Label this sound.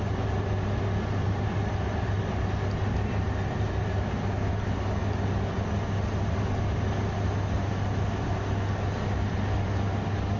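machinery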